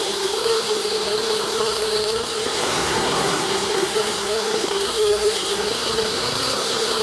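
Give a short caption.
Mini quadcopter's brushless motors and 5-inch propellers whining, the pitch wavering up and down with the throttle, heard from the onboard camera.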